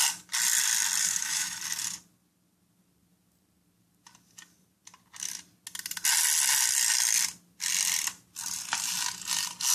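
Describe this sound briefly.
Wind-up toy bus's clockwork mechanism: the key turned in repeated strokes, a rasping ratchet-and-gear whir in bursts.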